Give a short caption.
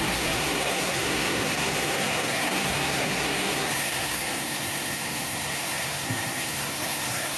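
Vertical band sawmill running, its blade cutting lengthwise through a large squared timber as it is fed past.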